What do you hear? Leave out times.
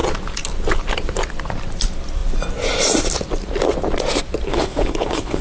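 Close-up chewing of a mouthful of sliced raw trout and crisp shredded vegetables dressed in chogochujang, with wet crunching and crackling bites throughout.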